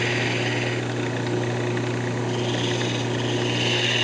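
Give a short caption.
Wood lathe running with a steady hum while a spindle gouge cuts the spinning cocobolo duck-call blank.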